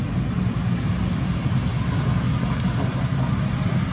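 Steady outdoor background noise: an even low rumble with a hiss over it, no distinct events.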